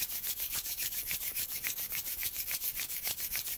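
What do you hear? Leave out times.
A pair of palms rubbed briskly together, making a fast, even rhythm of dry skin-on-skin strokes.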